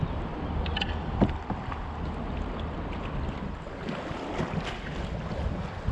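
Flowing river water around a tandem open canoe, with a few short paddle splashes and wind rumbling on the camera microphone.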